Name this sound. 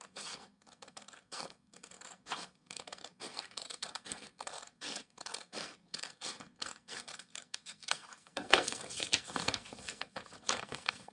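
scissors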